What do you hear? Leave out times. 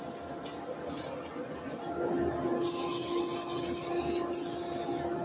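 400-grit abrasive on a small hand pad sanding the rim of a sycamore plate spinning on a wood lathe.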